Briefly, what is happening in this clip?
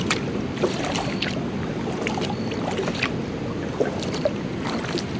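Steady wind and water noise around a kayak on open water.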